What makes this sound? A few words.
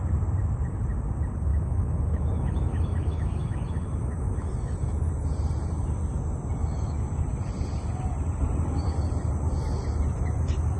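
bird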